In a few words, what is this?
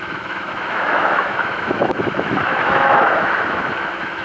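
sea waves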